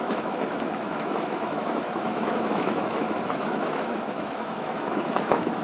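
Focus Jam2 mountain e-bike tyres rolling over the rough, broken floor of an old railway tunnel: a steady rumble and crunch, with a couple of sharp knocks a little after four and a half seconds in as the bike jolts over bumps.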